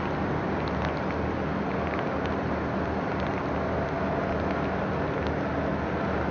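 Steady low engine drone under an even hiss, with scattered faint ticks of raindrops and one sharp click right at the start.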